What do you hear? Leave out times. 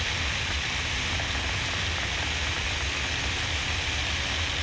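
NASCAR stock car's V8 engine running at speed, heard through a GoPro on the car's roof: a steady, loud drone with rushing noise over it, in which the lifts off and back onto the throttle are hard to make out.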